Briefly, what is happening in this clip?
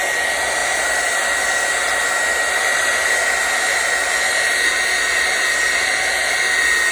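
Hot-air heat gun blowing steadily, with a thin high whine running through it, used to heat a phone's back glass and soften its adhesive.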